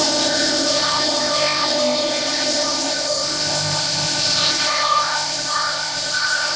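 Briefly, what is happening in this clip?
CNC router spindle cutting into a wooden board, a steady high hiss from the cutter.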